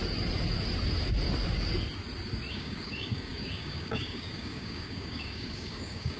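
A steady, high-pitched insect trill in the background, with a few short chirps about two and a half seconds in and one sharp click halfway through. A crinkling sound breaks off right at the start.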